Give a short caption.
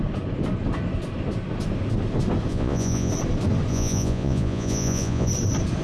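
Passenger carriage of a steam-hauled heritage train heard from an open window while running: a steady wheel-on-rail rumble with quick, even ticks.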